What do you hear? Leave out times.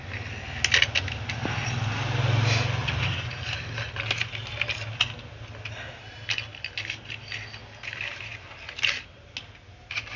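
Small plastic toy vehicles being handled and pushed about on a concrete floor: scattered light plastic clicks, knocks and scrapes.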